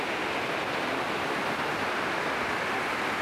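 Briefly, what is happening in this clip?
Ocean surf washing onto a beach, a steady rushing of waves.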